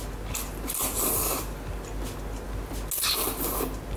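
A person slurping spicy glass noodles off chopsticks, two noisy wet slurps, one about a second in and a louder one about three seconds in.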